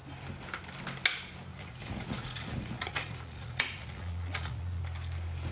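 Stiff electrical wires, wire nuts and a wall switch being pushed back into a plastic electrical box: scattered clicks and scrapes. Under them runs a steady low hum that grows louder in the second half.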